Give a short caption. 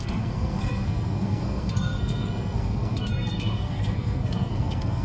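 Steady roar of the open burner flames under a row of karahi woks, with long metal ladles clinking and scraping against the woks.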